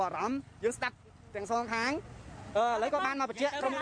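Speech: people talking in an on-street interview, with a low rumble of road traffic or a vehicle engine underneath.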